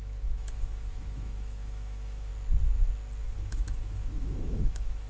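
A few scattered computer keyboard keystrokes, sharp single clicks, while code is being edited. A steady low electrical hum runs underneath.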